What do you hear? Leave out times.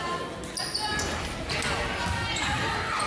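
Basketball bouncing on a hardwood gym court amid spectators' voices.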